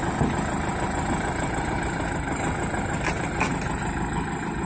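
Japanese compact tractor's engine running steadily at low revs, with a few short knocks, one near the start and two close together past the middle.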